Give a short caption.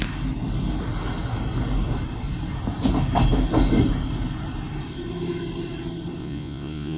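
Railway carriage rolling along the track with a steady low rumble.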